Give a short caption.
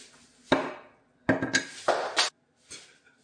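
Whole zucchini thudding onto a wooden tabletop as they are dropped onto a pile. There are about a dozen separate knocks of uneven strength.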